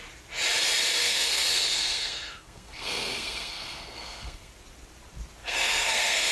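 A woman's slow, soft breaths, three in a row, the first the longest and loudest.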